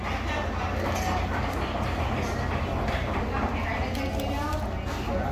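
Busy restaurant dining room: indistinct chatter of other diners over a steady low hum.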